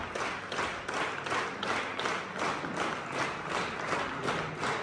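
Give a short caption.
Audience applauding.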